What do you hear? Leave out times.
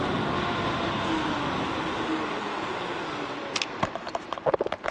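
Solar FF Lite dual-motor electric scooter riding with wind and road noise, its motor whine falling in pitch as it slows down.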